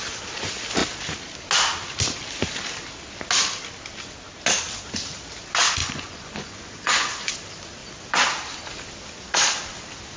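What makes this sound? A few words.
wood sawing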